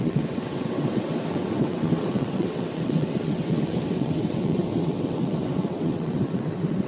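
Ocean surf breaking and washing up onto a sandy beach in a steady roar, with wind buffeting the microphone as a low fluttering rumble.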